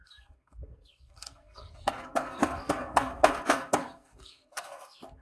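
Sheet tin from a cooking-oil can being worked with a hand tool: a rapid run of sharp metallic clicks and clatter, about five a second, starting about one and a half seconds in and lasting a little over two seconds, then a short burst more near the end.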